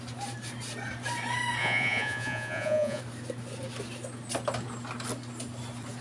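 A rooster crows once, a single drawn-out crow starting about a second in and lasting about two seconds, over a steady low hum. A few light clinks of plastic containers and dishes come near the end.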